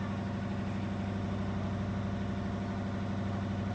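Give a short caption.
Boat engine running steadily underway, a low hum that holds one pitch, with the wash of water from the wake.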